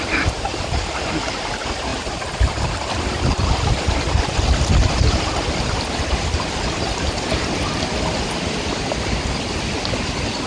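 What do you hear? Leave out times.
Shallow river water running steadily past stone stepping stones.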